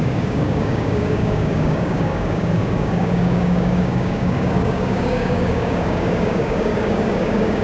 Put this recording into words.
Merida - Mexique, Un espace sonore empli de quiétude à l'intérieur du "Passage de la Révolution"